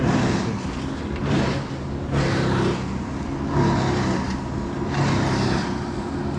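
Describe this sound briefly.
An engine runs steadily below, a low even hum that holds through the whole stretch.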